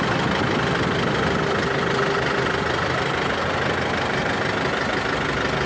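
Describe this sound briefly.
SsangYong Actyon Sports pickup's 2-litre four-cylinder turbodiesel idling steadily.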